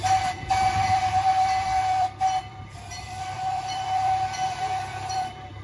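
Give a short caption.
Miniature zoo train No. 382 sounding its chrome holiday whistle as it approaches.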